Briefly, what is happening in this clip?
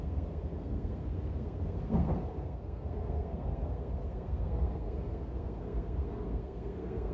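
MTR C-Train metro car running on the line, heard from inside the passenger car: a steady rumble of wheels on rail and running gear.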